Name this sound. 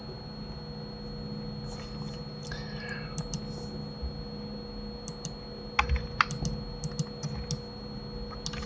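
keyboard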